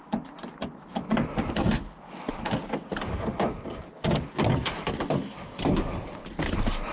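Irregular knocks and clunks of someone walking up to a vehicle and handling its door, with the loudest thump about four and a half seconds in.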